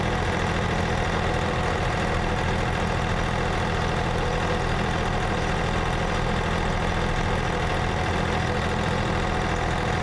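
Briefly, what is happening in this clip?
John Deere tractor's diesel engine running steadily under way, heard close up from the tractor seat, its pitch and loudness holding even.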